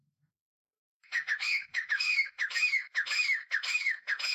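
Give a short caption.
Grey francolin calling.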